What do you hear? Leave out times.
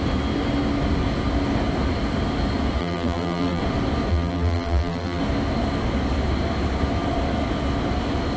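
Cabin running sound of a JR 209-series electric train fitted with a GTO-VVVF inverter and MT68 traction motors: steady motor and inverter whine of several held tones over the rumble of wheels on rail.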